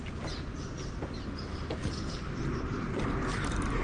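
Steady wind and lapping of choppy water around a kayak, with a few light knocks of gear against the hull.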